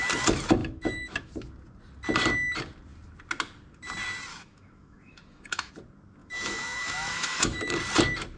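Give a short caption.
Cordless drill boring into a Mazda MX-5's oil pan, a steady motor whine with the bit cutting metal.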